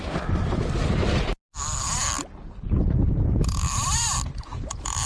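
Wind and water noise on the kayak, then after a brief cut a Shimano SpeedMaster lever-drag reel's drag buzzing in three bursts as a hooked fish pulls line off.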